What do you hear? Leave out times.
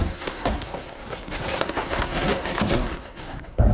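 Plastic wrap crinkling and rustling as a bundle wrapped in black stretch film is dragged and handled.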